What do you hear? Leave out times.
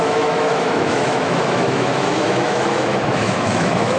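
Demolition derby car engines revving hard, the pitch climbing and falling again and again as the cars spin and push in the dirt.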